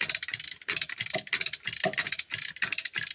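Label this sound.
ratchet winch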